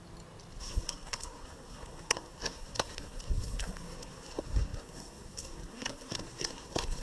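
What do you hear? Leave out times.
Scattered metallic clinks and rattles of a rack of wired climbing nuts and carabiners being handled as a nut is picked out and set in a crack, with a few dull low bumps from hands and gear.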